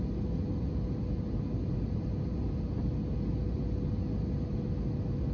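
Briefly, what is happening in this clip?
Steady cabin roar of an Airbus A320-232 in flight, heard from a window seat beside the wing: the IAE V2500 turbofan and rushing airflow.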